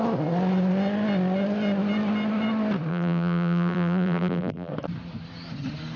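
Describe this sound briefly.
Rally cars, including a Skoda Fabia R5, passing at speed with their engines revving hard. The pitch climbs, drops at each gear change and lift-off, and climbs again.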